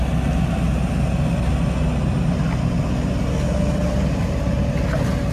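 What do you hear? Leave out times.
Case excavator's diesel engine running as its bucket tears into a mobile home.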